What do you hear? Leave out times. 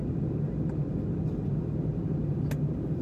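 Steady in-flight cabin noise of an Airbus A321: an even, low rumble of the engines and the air rushing past the fuselage.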